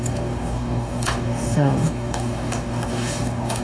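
Handling of a black leather iPad folio case as it is closed and its strap is pulled over the front: a few sharp clicks and taps, the sharpest a little over a second in.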